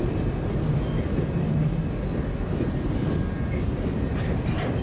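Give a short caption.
Herzog ballast hopper cars of a freight train rolling past: a steady loud rumble of steel wheels on rail, with clicks over rail joints and brief high-pitched wheel squeals.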